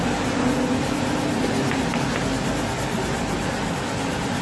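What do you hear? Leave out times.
Coloured pencil scratching steadily across paper as an area of the drawing is shaded in.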